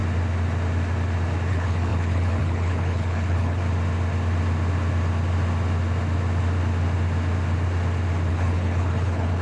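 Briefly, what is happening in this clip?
Mercedes-Benz Actros truck's diesel engine idling, heard from inside the cab.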